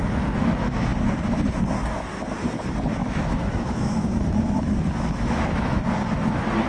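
Wind buffeting a phone's microphone on a moving bicycle, mixed with road traffic noise from cars passing alongside.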